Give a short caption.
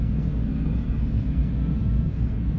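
NS DDZ double-deck electric train under way: a steady low rumble of wheels on rail with a constant drive hum, heard from the driver's cab.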